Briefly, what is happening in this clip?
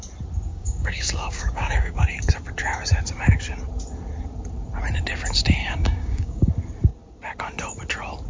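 A man whispering in short phrases over a steady low rumble.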